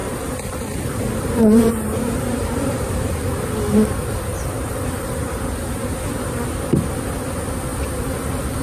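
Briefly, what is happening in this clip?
Honeybees buzzing steadily in large numbers around the open hives. A few sharp knocks and thumps break in.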